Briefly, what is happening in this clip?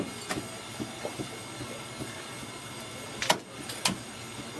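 Cleaver chopping char siu (barbecued pork) on a thick round wooden chopping block: sharp single chops.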